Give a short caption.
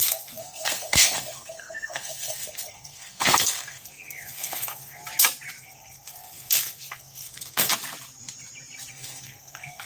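Dry branches and twigs snapping and cracking as they are broken and pulled out of a brush pile, with rustling of dry leaves between the cracks. The cracks come at irregular intervals.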